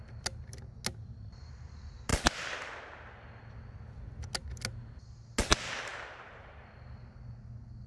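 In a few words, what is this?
rifle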